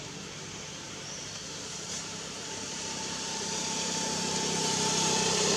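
An engine running steadily, getting louder through the second half.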